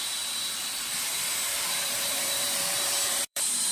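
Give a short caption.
Electric air pump running steadily, blowing air through its hose into a PVC inflatable boat's low-pressure air floor.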